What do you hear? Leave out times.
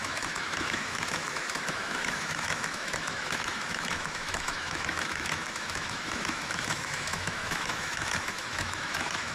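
HO scale model train running on KATO Unitrack.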